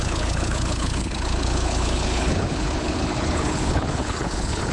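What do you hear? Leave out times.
Audi A4 B8's 2.0 TDI four-cylinder diesel engine idling steadily, heard close at the open engine bay while still cold, shortly after a cold start.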